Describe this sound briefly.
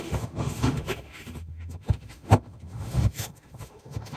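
Scrapbook paper being pressed and smoothed by hand onto a glued wooden paint stir stick.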